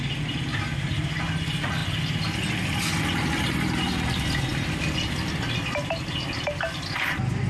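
Oil sizzling on a large flat griddle, with sharp metal clinks of spatulas against the pan: a pair just after the start and a cluster of clinks about five and a half to seven and a half seconds in.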